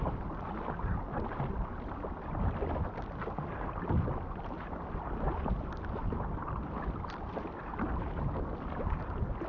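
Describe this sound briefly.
Think Six surfski running through choppy sea: a steady rush of water along the hull with a low rumble, broken by irregular splashes as paddle strokes and waves hit.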